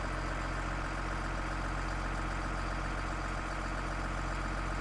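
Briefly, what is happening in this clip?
A Case IH tractor's diesel engine is started.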